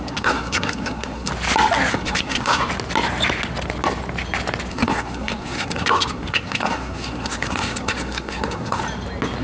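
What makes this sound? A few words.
pickleball paddle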